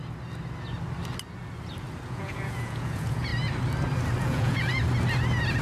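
Newspaper catching fire at its lit corners: a soft burning noise that slowly grows louder, with a sharp click about one and a half seconds in. From about halfway, a bird calls repeatedly in the background with short wavering high calls.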